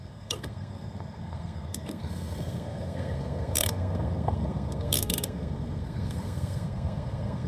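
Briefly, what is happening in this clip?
A ratchet wrench tightening a mower wheel's axle nut.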